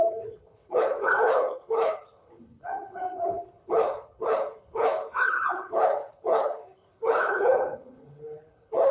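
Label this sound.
dog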